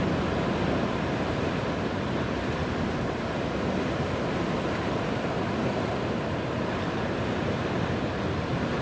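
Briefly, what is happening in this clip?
Sea waves washing, with wind on the microphone.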